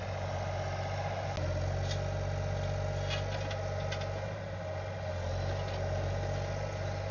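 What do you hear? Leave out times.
Yanmar mini excavator's diesel engine running steadily as the arm and bucket move boulders, its note rising and falling slightly with load.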